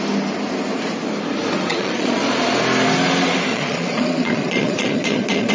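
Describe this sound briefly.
A screwdriver tip striking repeatedly into an alternator's plastic pulley cap to break it open.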